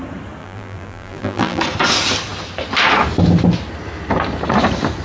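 A sheet of printer paper rustling as it is handled, in a few short irregular bursts starting about a second in, the loudest about two and a half seconds in.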